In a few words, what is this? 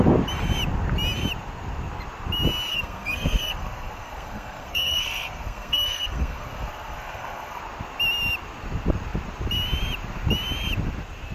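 osprey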